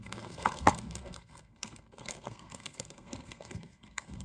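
Small plastic jewelry bags crinkling and rustling as jewelry is handled and sorted on a table, with scattered light clicks and two sharper clicks about half a second in.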